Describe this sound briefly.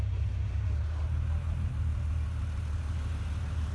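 A river ferry's engine running steadily under way, a deep continuous drone.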